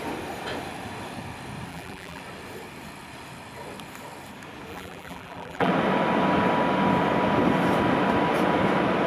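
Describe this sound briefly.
Freight train wagons rolling away along the track, the wheel and rail noise slowly fading.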